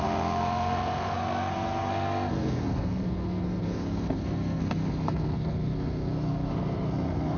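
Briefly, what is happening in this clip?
Motorcycle engine riding at low revs.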